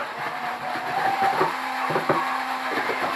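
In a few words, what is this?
power drill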